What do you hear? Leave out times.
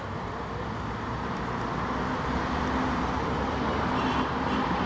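Road traffic on a city street: cars and vans driving past, with steady engine hum and tyre noise. The sound changes abruptly several times.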